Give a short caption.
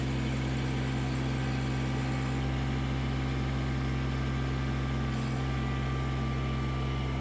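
Kubota LX2610 compact tractor's three-cylinder diesel engine running steadily while its loader works a root rake grapple onto a granite boulder.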